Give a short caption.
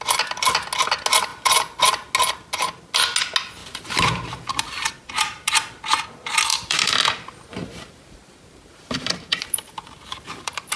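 A small precision screwdriver backing screws out of a Garrett Ace 250 metal detector's plastic control housing, and the case being handled and pried open: many irregular clicks, taps and scrapes of plastic and metal.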